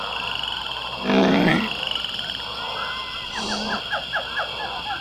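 Forest soundscape for a frog-like creature: a steady high insect drone and many short repeated chirps. A louder croaking, growling call comes about a second in, and a shorter croak near four seconds.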